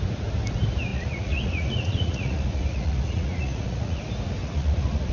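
Wind buffeting the microphone with a steady low rumble, and a bird chirping a quick run of high notes in the first half.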